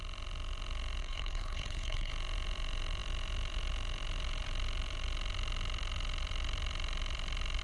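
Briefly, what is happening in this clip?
Wind rumbling over the microphone of a small camera lying in grass.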